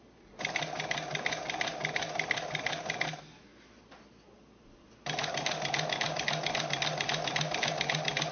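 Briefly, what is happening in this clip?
Post-bed industrial sewing machine stitching a seam with reinforcing tape fed under the foot.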